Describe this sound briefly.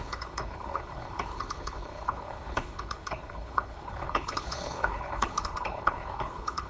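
Hand-cranked blacksmith's post drill boring through the flat end of a forged hook.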